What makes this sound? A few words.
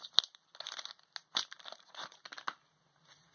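booster pack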